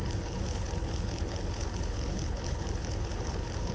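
Steady low rumble of a car cabin's background noise, with a faint hiss and no sudden sounds.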